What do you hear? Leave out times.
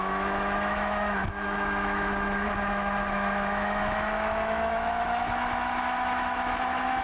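Sport motorcycle engine at full throttle on a racetrack, its pitch climbing through the gears with brief dips at the shifts.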